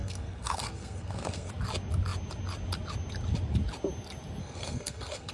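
Close-up chewing of a bitten raw red radish: irregular crisp crunches and wet mouth sounds, over a low steady hum.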